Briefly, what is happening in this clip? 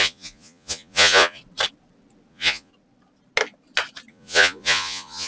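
A deck of tarot cards being shuffled by hand: a string of short, crisp card snaps and slaps.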